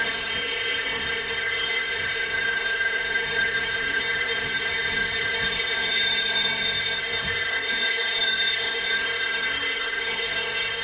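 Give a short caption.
Steady machine hum with several high whining tones, unchanging throughout.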